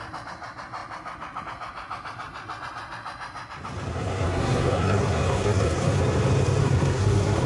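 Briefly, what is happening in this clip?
Model trains running on a layout. First comes a quieter, even ripple of wheels rolling over the track.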